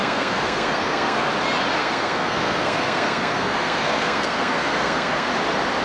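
Steady rushing wind noise on a camcorder microphone from riding in a moving vehicle, even in level throughout.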